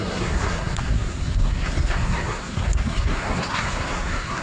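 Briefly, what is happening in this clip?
Rain falling on open water, a steady hiss with many small pattering drops and splashes.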